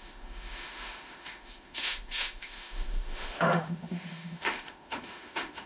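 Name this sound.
spray can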